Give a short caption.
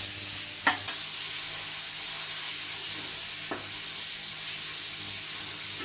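Pork slivers and wood ear mushrooms sizzling as they stir-fry in soy sauce in a stainless steel wok, with a metal spatula scraping and knocking against the pan several times.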